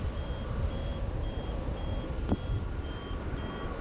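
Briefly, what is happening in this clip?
Paraglider's variometer beeping, a fast run of short beeps whose pitch keeps shifting up and down, the sign that the glider is climbing in lift. Under it, steady wind rushing on the microphone is the loudest sound.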